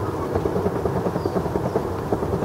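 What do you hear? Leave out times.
Nikon P500 zoom lens motor whirring unevenly, with scattered small clicks.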